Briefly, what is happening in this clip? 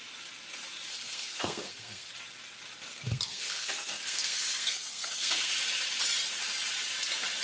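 Soaked rice cake slices sizzling in hot oil in a wok, with a few knocks of a metal ladle against the pan as they are stirred.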